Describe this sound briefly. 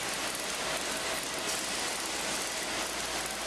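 Automatic packaging machinery running: a steady mechanical running noise with a thin, steady whine that fades in and out.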